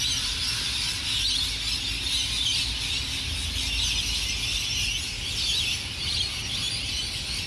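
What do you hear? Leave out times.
A large flock of birds in the trees screeching and chattering all at once in a dense, unbroken din.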